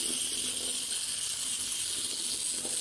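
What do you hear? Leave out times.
A small 009-scale live steam locomotive, driven by a single-cylinder steam engine, running round a tight circle of track with a train of log wagons: a steady hiss over a low rumble of wheels on the rails.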